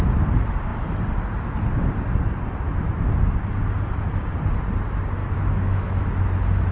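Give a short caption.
Outdoor town ambience.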